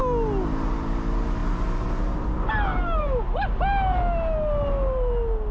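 BMW M3's V8 engine, heard from inside the cabin, its revs falling slowly twice. About three seconds in there is a quick dip and rise in revs before they sink again.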